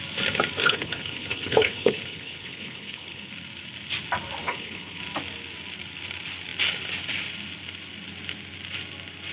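Boiled biryani rice poured into an oiled steel kadhai, with a steady sizzle, while a metal spoon spreads it, knocking and scraping against the pan every second or so.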